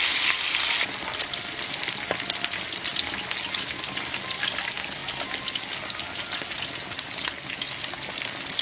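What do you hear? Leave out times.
Skin-on pork belly deep-frying in a wok of hot oil after being turned meat side down.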